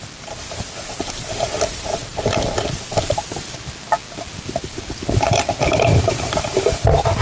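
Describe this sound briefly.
Muffled underwater knocking and rumbling as a speared fish is handled on the spear shaft beside an underwater camera.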